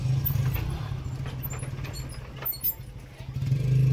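An engine idling with a steady low throb. It drops back through the middle and comes up loud again near the end, with two sharp knocks about two-thirds of the way through.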